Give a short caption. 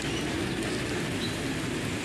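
Large open-air pyre burning, a steady rushing noise that holds without a break.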